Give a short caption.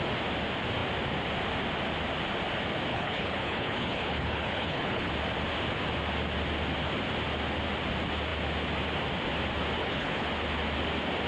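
Steady rush of water and air on the camera microphone while sliding down an enclosed water slide tube.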